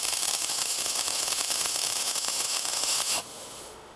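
Stick-welding arc from a 3.2 mm rutile electrode burning at 125 A on an inverter welder: a steady, loud crackling hiss that cuts off suddenly about three and a half seconds in as the arc is broken.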